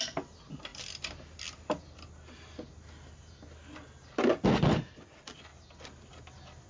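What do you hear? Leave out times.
Hand tool clicking and clinking on metal as the pressure washer pump's mounting bolts are loosened, in scattered short taps with a run of quicker clicks.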